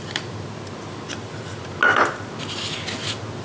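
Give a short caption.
Small clicks and short rustles of paper crafting: Stampin' Dimensionals foam adhesive squares being peeled from their backing sheet and handled for the back of a card label.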